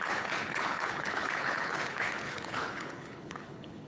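Audience applauding, a dense patter of many hands clapping that dies away about three seconds in.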